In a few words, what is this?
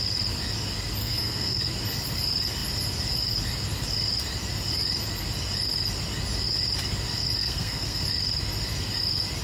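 insect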